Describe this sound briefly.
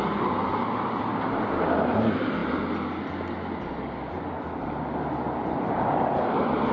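Road traffic.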